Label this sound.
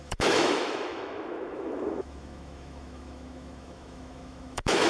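pistol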